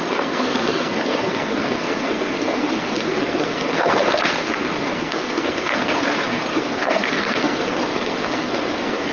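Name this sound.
water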